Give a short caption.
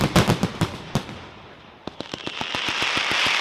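Fireworks display.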